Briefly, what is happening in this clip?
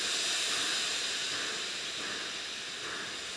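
Narrow-gauge steam locomotive starting a train.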